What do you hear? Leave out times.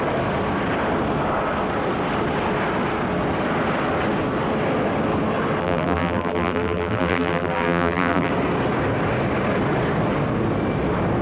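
Gulfstream G650ER business jet on its takeoff run, its twin Rolls-Royce BR725 turbofans at takeoff power.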